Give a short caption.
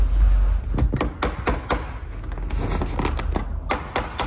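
A run of sharp taps and clicks as the listing retainer on a Miata soft-top bow is pressed and clamped down by hand over the top's listing seam.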